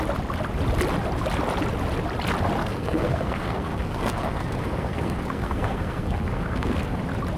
Sound tide, Small pier, sound of the waves
Zoom H2n MS+XY
Fengbin Township, Hualien County, Taiwan, 9 October